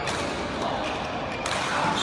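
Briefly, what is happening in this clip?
Badminton rackets striking a shuttlecock in a rally.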